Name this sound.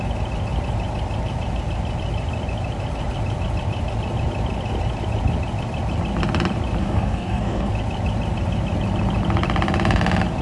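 truck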